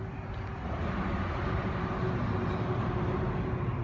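Road traffic: a steady rush of tyres and engines, growing a little louder after the first second.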